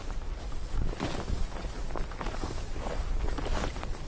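Footsteps walking through tall dry grass and weeds, the stalks swishing against clothing and gear with each stride, in an irregular walking rhythm.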